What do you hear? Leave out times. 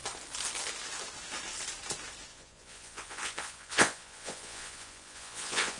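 Plastic bubble wrap and packing material crinkling and rustling as a wine bottle is unwrapped, in uneven handling bursts.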